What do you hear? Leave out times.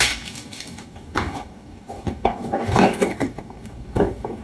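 Tabletop handling noises.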